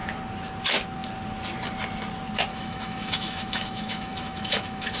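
A few sharp clicks and light taps from handling and opening a lipstick and its packaging, the loudest about half a second in.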